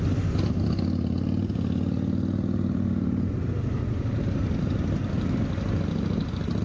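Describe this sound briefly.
Kawasaki VN2000 motorcycle's big V-twin engine running steadily while riding.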